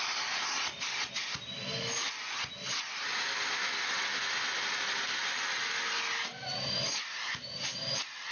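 Numatic Hetty HET200 bagged vacuum cleaner with its 620-watt motor running on the low power setting: a steady rush of motor and air. The sound breaks up briefly about half a second in and again near the end.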